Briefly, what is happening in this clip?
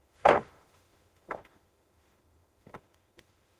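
Freshly sawn blue pine boards knocking and sliding on wood as they are handled off a sawmill bed and onto a lumber stack.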